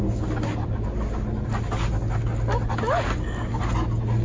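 A dog panting, with a short high whine about two and a half seconds in, over a steady low hum.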